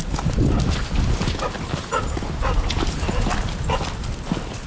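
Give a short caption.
Steady walking footsteps on a gravel path, with wind rumbling on the microphone.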